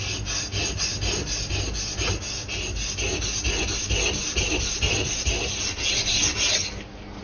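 Steel marking-knife blade, cut from an old saw blade, scraped in quick back-and-forth strokes across the 400-grit side of a whetstone: a rasping hiss that stops abruptly about six and a half seconds in.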